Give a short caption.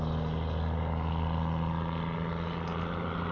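Heavy 18-wheeler trucks crossing the bridge overhead.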